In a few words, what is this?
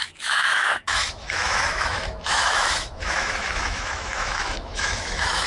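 trowel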